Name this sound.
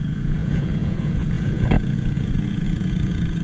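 motor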